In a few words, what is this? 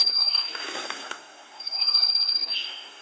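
bird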